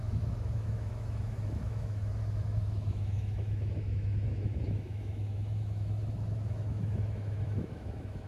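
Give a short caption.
Engine of the cart touring the cornfield, running steadily with a low drone.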